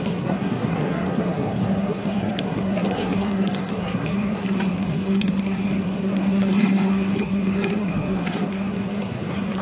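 Small waves lapping at the bank of a wind-rippled lake, under a steady low hum.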